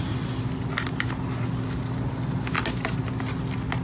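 Scattered small clicks and taps of a doll being handled and pushed into a plastic doll stand, the sharpest clicks a little under three seconds in, over a steady low hum.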